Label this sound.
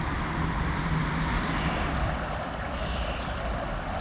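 outdoor ambience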